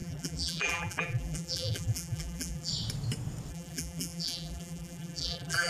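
A metal spoon stirring ground oats into a wet banana and egg mixture in a glass bowl: light, irregular clicks of the spoon against the glass with soft scraping swishes between them.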